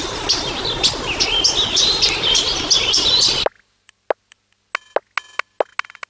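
Preview of a recorded nature ambience loop: birds chirping over a steady outdoor hiss, cutting off abruptly about three and a half seconds in. It is followed by a loop of sparse, irregular wooden clicks.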